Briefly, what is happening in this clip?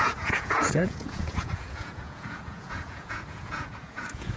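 Belgian Malinois panting hard after fetching.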